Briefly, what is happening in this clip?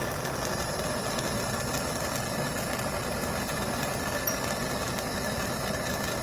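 Gas torch burning steadily with an even rushing noise, its flame played into a crucible to melt gold.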